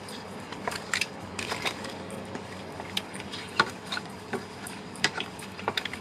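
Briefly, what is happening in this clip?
Wooden spatula stirring whole crab pieces in a wok, the shells clacking and scraping against each other and the pan in irregular knocks over a steady hiss.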